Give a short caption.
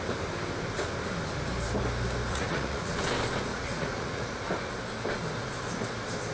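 Dennis Trident three-axle double-decker bus heard from inside while driving: its diesel engine and drivetrain run steadily, the engine note shifting several times as it accelerates and changes gear.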